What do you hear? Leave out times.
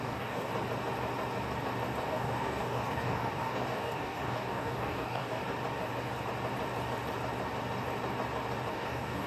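Turret lathe running steadily while its turret tools turn a metal blank.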